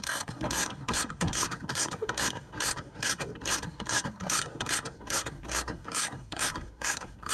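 Socket ratchet wrench clicking in a steady, regular run as its handle is swung back and forth, tightening the bolt on a car battery's hold-down bar.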